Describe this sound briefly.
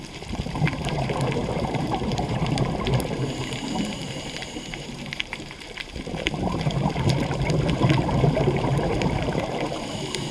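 Scuba regulator breathing underwater.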